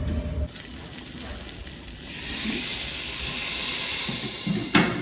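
Water poured into a hot pot of browned vermicelli, hissing and sizzling, building up from about two seconds in. A low rumble in the first second cuts off abruptly, and a single knock comes near the end.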